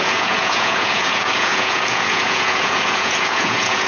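Steady sizzling of food frying in hot oil in pans on an electric stove, with a short sharp knock near the end as a spoonful of butter is set down on the hot griddle pan.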